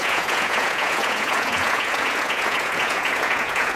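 Audience applauding steadily, a dense patter of many hands clapping in a large room.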